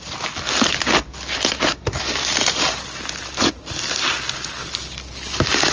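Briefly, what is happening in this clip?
Thick, textured slime squeezed and stretched by hand, crackling and popping in irregular bursts.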